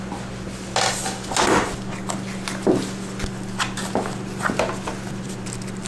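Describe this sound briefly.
Kitchen utensils and containers handled during dessert making: scattered clicks and taps over a steady low machine hum.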